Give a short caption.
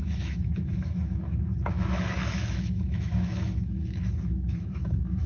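Reformed cornstarch and gym chalk being squeezed and crumbled by hand: repeated squeaky, crunchy squeezes of the powder.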